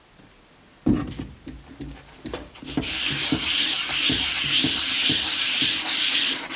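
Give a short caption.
Hand sanding the painted steel shell of an M17 helmet with a sanding pad on the wet surface.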